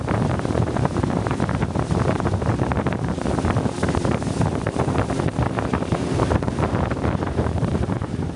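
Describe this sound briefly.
Motorboat under way, with wind buffeting the microphone in a heavy, gusty rumble.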